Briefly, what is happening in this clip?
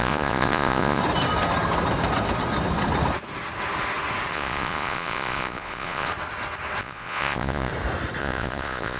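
Steady rumbling roar of a wildfire burning close by, with no speech.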